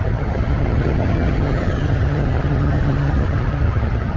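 Road traffic noise: a steady low rumble of passing cars and buses, a little louder in the middle.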